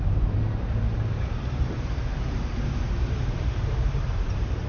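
Steady low rumble of vehicles running, with no single sudden event.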